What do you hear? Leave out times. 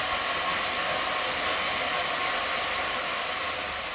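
Steam locomotive hissing steadily.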